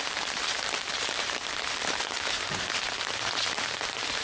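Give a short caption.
Steady rain falling, a dense, even patter of drops.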